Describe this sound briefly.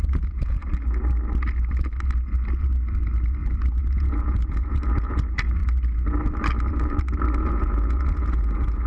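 Mountain bike ridden fast over a dirt forest trail, heard from a camera mounted on the bike or rider: a steady low rumble of tyres and wind, with constant rattling clicks as the bike jolts over roots and bumps.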